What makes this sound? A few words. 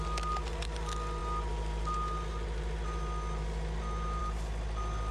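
skid steer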